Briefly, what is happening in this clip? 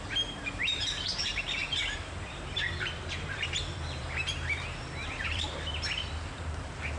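Birds calling: many short, quick chirps and whistles, one after another, over a low steady rumble.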